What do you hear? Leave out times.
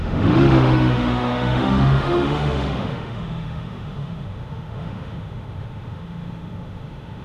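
City street traffic.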